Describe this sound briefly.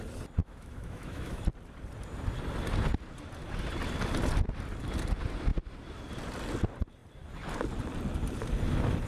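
Wind buffeting the microphone and knobby tyres rolling fast over a dirt trail during a mountain bike descent. Frequent short knocks and rattles come from the bike going over bumps.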